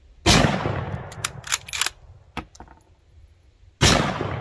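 Two shots from a Mosin-Nagant bolt-action rifle in 7.62×54R, about three and a half seconds apart, each followed by a long echo. Between the shots the bolt is worked, a run of metallic clicks and clacks.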